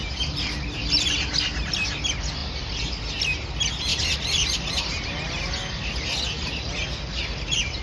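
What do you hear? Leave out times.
Birds chirping and calling throughout, over a steady low rumble.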